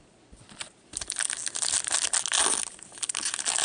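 A 2014-15 Upper Deck Masterpieces hockey card pack's foil wrapper being torn open and crinkled. It starts about a second in, after a few faint clicks, and goes on loud and crackling.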